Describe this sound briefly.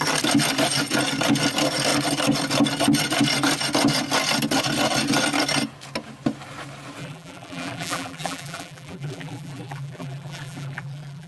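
A long-handled hand digging tool scraping and chipping at packed earth, in rapid repeated strokes. It comes in two long bouts.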